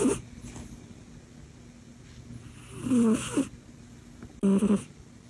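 Sleeping kitten snoring: three short snores a couple of seconds apart, the first right at the start and the last the shortest.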